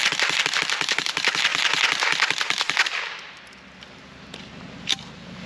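Rapid semi-automatic fire from a suppressed AR-15 with a CMMG .22LR conversion bolt: a fast string of shots, several a second, for about three seconds, then one more lone shot about four and a half seconds in. The ammunition is ordinary supersonic .22LR, not subsonic, so each suppressed shot still carries a little crack.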